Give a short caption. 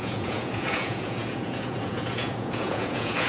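A long steel bandsaw blade being twisted and folded into coils by hand: the thin band clicks and rattles, with a few sharp clicks and two longer scraping rattles, over a steady low hum.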